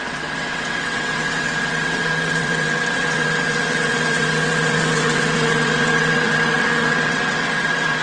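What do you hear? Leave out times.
1980 Hoover Junior U2128 upright vacuum cleaner running on carpet: a steady motor hum with a high whine and rushing air. The level swells and dips gently as it is pushed back and forth.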